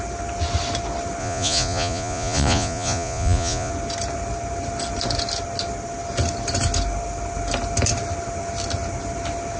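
Small plastic Lego pieces clicking and rattling as they are handled during building, in scattered quiet clicks at irregular intervals.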